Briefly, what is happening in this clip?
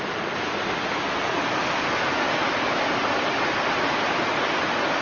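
Rushing river water.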